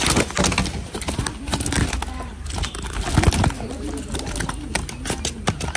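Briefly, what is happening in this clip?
Irregular splashing, knocks and rustling as a small hooked fish is landed from a pond and handled.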